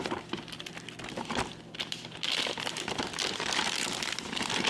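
Crinkling and rustling of candy packages as they are packed into a gift bag. It comes in fits and starts with small knocks, sparse at first and busier from about two seconds in.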